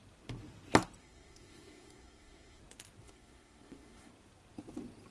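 A few sharp clicks and light rattles of alligator-clip test leads being handled and unclipped from a diode, the loudest click a little over half a second in.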